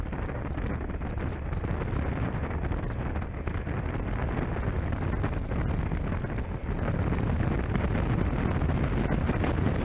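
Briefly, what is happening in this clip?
Wind rushing over a helmet-mounted camera microphone on a moving motorcycle, mixed with engine and road noise.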